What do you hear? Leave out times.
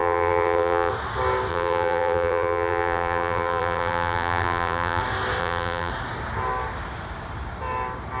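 Amtrak P40DC diesel locomotive's air horn sounding a multi-note chord in the long, long, short, long pattern, the warning for a grade crossing.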